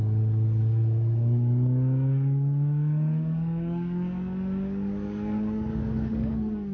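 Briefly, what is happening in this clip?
Fiat Uno 1.6R's naturally aspirated 1.6-litre four-cylinder, fitted with a 288 camshaft and a 4-into-1 header on a straight-through sport exhaust, heard from inside the cabin accelerating hard.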